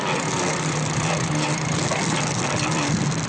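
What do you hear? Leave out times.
Bicycle riding along, heard from a phone mounted on it: a continuous clatter of small clicks and rattles over a steady low hum.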